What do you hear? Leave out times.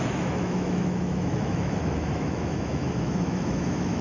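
Sugar mill centrifuge machinery running: a loud, steady mechanical noise over a constant low hum.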